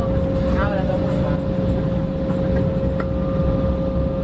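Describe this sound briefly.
Cabin noise of a jet airliner taxiing with its engines at idle.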